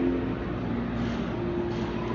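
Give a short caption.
Background chatter of distant voices over a steady mechanical hum. A few faint scrapes of metal spatulas on a metal cold plate spreading rolled ice cream.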